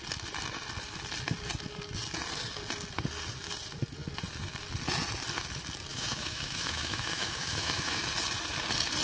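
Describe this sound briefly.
Marinated chicken legs sizzling in a wire grill basket over hot charcoal: a steady hiss with scattered crackles.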